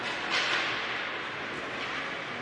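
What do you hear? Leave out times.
Ice hockey game sounds.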